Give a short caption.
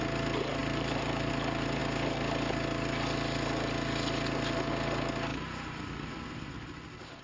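Pressure washer running: a small engine's steady drone under the hiss of the blaster nozzle jetting water into clay beneath a concrete sidewalk.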